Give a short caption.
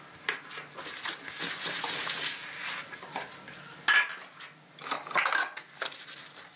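Steel dishes and pots being washed by hand: continuous scrubbing and scraping, with scattered clanks of metal pans knocking together.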